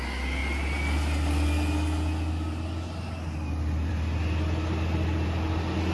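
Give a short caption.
Peterbilt 320 front-loader garbage truck.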